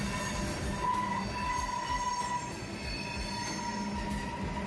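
Freight train cars rolling past at close range: a steady rumble of steel wheels on the rails, with a wavering wheel squeal over it.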